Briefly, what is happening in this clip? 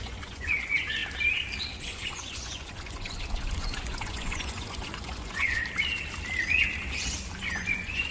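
Birds chirping over and over, with water pouring from a miniature water pump's spout into a small pond.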